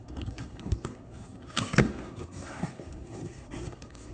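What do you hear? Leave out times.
Cardboard shipping box being pulled open by hand: flaps scraping and tearing, with scattered sharp knocks and taps.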